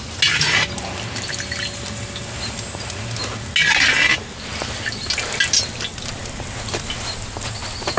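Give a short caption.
Cubes of fat sizzling in hot oil in a cast-iron kazan, which stops abruptly early on. Later comes a run of sharp metal clinks and scrapes as a metal skimmer scoops the fried cracklings out of the kazan, with a few more clinks spread through the rest.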